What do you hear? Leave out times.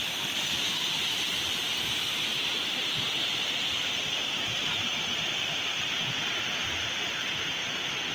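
Fast mountain stream cascading over rocks: a steady, even rush of water.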